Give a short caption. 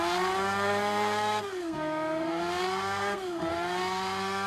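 Kawasaki ZX25R's 250 cc inline-four revved in place through a Prospeed Shark Predator carbon exhaust with the dB killer removed, bassy and loud.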